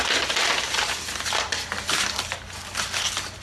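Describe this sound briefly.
Paper and packing material rustling and crinkling as hands handle a sheet of paper and rummage in a cardboard box.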